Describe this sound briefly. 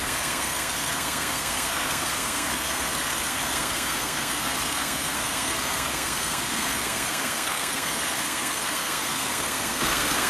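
The MS Lofoten's original 1964 main diesel engine running, heard up close with its open rocker-arm valve gear working.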